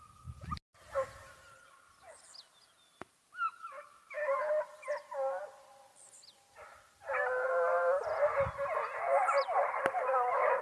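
A pack of foxhounds baying. At first a few separate voices call now and then, and from about seven and a half seconds in many hounds bay together in a continuous chorus. This is the hounds giving tongue while hunting wild boar.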